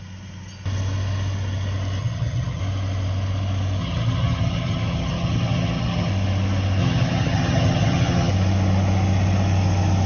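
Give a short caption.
Claas tractor engine running steadily as it pulls a ring roller over tilled soil.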